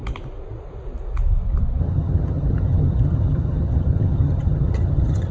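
Outdoor ambience: a steady low rumble that gets louder about a second in, with a few sharp, scattered clicks.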